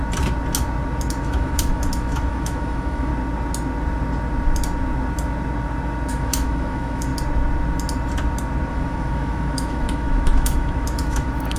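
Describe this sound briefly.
Irregular clicks of a computer keyboard and mouse as modeling shortcut keys are tapped, a few at a time with short gaps, over a steady electrical hum.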